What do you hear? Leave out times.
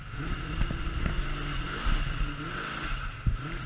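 Car engine revving up and down again and again as the car is driven hard around cones on a grass course.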